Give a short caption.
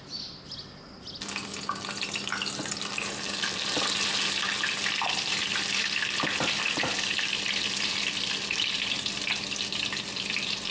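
Breaded chicken cutlet frying in hot oil.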